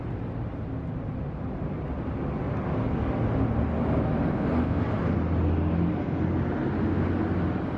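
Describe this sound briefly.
City street traffic.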